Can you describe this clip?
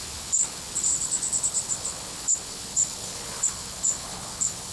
Soundscapes > Nature
Chipping sparrow / Bruant familier Tascam DR-60 RodeNTG3